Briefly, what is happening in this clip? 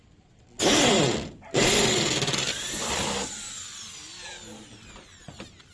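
Handheld electric power tool run in two short bursts.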